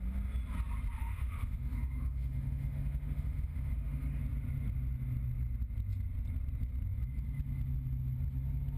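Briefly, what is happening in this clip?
Nissan 200SX engine heard from inside the cabin during drift laps.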